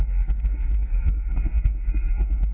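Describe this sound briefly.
Wind buffeting the microphone of a handlebar-mounted camera on a road bike ridden fast, with steady tyre noise on concrete and a few sharp clicks and rattles from the bike.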